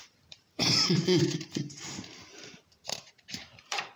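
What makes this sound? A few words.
man's voice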